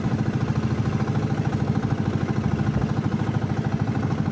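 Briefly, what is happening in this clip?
Outrigger boat's engine running steadily under way, with a fast, even pulsing beat, and water hissing and splashing along the hull and outriggers.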